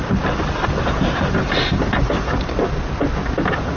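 Irregular small clicks and scrapes of a wing nut being turned by hand off the tail light housing inside a car trunk, with rustling of the trunk carpet.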